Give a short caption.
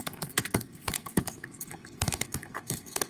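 Typing on a keyboard.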